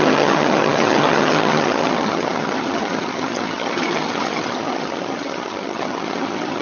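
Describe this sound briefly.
Small ocean waves washing in among shoreline rocks, the water rushing and swirling between them and draining back.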